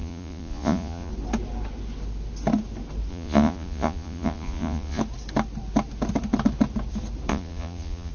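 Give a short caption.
Scattered light clicks and taps of a trap flap pivoting on a wire across the mouth of a plastic bucket, pressed down and tipped back by hand to test the seesaw lid of a rat trap.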